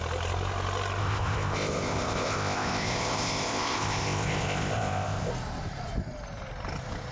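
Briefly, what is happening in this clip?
MTZ-82 Turbo tractor's diesel engine working as it pushes snow with its front blade.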